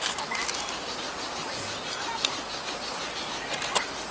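Light wooden clicks and taps of split kindling sticks being arranged by hand over a faint outdoor hiss, a few near the start and a cluster of about three close to the end.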